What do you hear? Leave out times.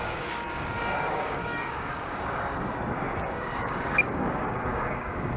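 RC model airplane flying at a distance.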